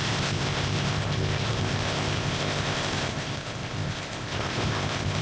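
Heavy rain beating on a car, heard from inside the cabin, with the car's low hum underneath. The rain noise drops briefly about halfway through, then comes back.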